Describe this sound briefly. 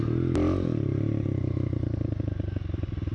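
A 125cc pit bike's single-cylinder four-stroke engine pulls away under the rider.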